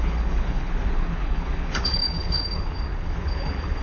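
A shop door's bell gives a sharp click and a high, thin ringing chime about two seconds in that fades away over a second or so, over a steady low rumble of engines from street traffic.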